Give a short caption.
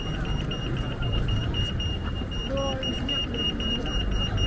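Pedestrian crossing signal bleeping.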